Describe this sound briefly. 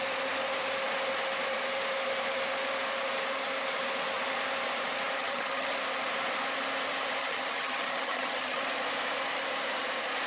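The Mount Washington Cog Railway's M1 biodiesel locomotive is running with a steady, even mechanical noise.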